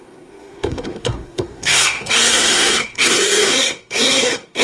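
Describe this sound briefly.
Cordless drill driving screws into wood to fit a cabinet door hinge, running in several bursts.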